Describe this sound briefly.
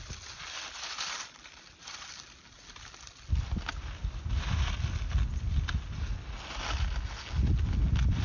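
Dry, dead strawberry leaves rustling and crackling as gloved hands gather and clear them from the bed.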